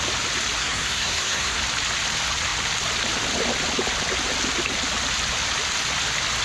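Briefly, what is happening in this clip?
Tiered fountain's water spilling from its bowl and splashing into the basin below: a steady, even splashing that does not change.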